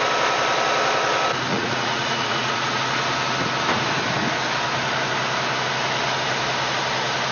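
Schwing S 20 truck-mounted concrete pump running while concrete is pumped through the boom and end hose. It is a steady engine drone, and the sound changes about one and a half seconds in to a slightly quieter drone with a low hum.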